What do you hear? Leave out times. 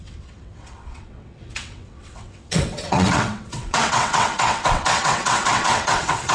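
Kitchen work sounds. First a few light knife taps on a cutting board.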